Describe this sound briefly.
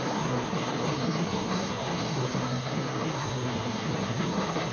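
Homemade bubble-wall fountain running: an air pump drives air through an air stone, and the bubbles rise through the water-filled plexiglass panel in a steady hissing, bubbling rush with a low hum underneath.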